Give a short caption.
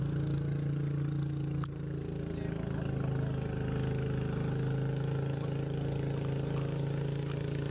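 A small engine running steadily at an even speed.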